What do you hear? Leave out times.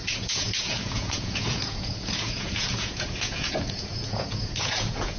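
Wood fire of dry sticks and twigs crackling, with irregular sharp snaps and pops.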